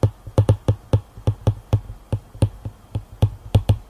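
Stylus tapping and writing on a tablet's glass screen as a word is handwritten: a quick, irregular run of light clicks, about six a second.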